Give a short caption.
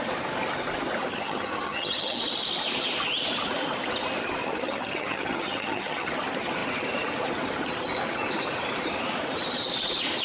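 Nature ambience: a steady running stream.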